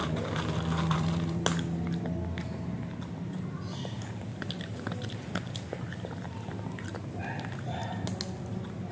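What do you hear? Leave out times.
Small long-haired dog chewing and crunching food taken from a hand, faint.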